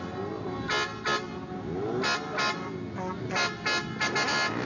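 Noisy street celebration: repeated short horn toots, some coming in quick runs, over shouting and cheering voices and the running of motorbikes and a truck.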